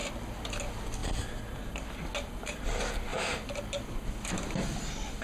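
A few soft knocks and rustles from a toddler climbing down and moving about on the floor, handling things, over quiet room tone; one sharper knock about a second in.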